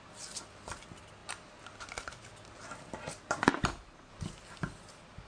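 Small plastic aquarium pump and its cardboard packaging being handled on a tabletop: scattered taps, knocks and rustles, with the loudest knocks around the middle.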